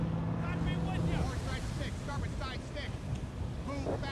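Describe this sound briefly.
WWII landing craft running through rough sea: a steady low engine drone under the wash of waves, spray and wind.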